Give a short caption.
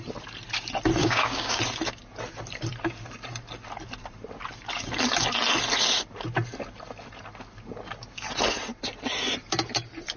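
Close-up eating sounds.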